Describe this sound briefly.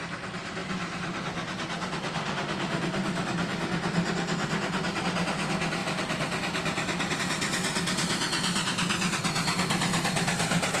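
DD17 class steam locomotive running and coming by, growing steadily louder over the stretch.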